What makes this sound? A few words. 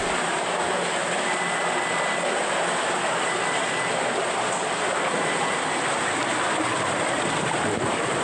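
water slide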